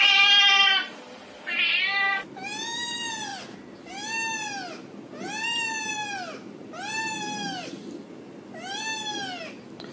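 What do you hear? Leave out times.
Cat meowing over and over.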